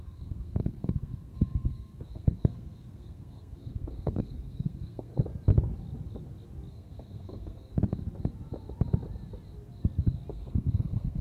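Fireworks bursting in an irregular series of booms and crackles, heaviest about four to six seconds in and again near the end. Crickets chirp steadily throughout.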